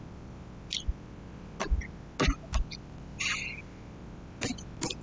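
A few separate computer mouse clicks, then typing on a computer keyboard in a quick run of key clicks near the end.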